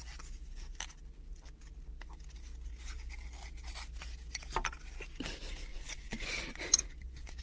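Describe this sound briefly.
Thin laser-cut wooden puzzle pieces rubbing, scraping and clicking against each other as they are pushed into tight-fitting slots.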